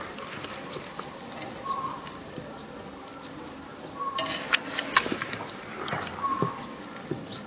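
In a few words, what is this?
tomatoes squeezed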